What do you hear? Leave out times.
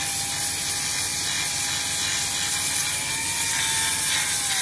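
Facom pneumatic finger belt sander with a 40-grit belt grinding rust off a steel chassis rail: a steady whine over a loud hiss, its pitch sagging a little as it bears on the metal.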